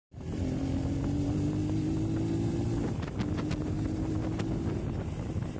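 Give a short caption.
Dirt bike engine heard from on board while riding, revving and rising in pitch through the gears, with wind buffeting the microphone.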